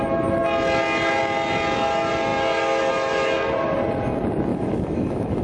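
Locomotive's Nathan Airchime K5LA air horn sounding one long blast of about four seconds. It is a chord of several steady tones that fills out just under half a second in.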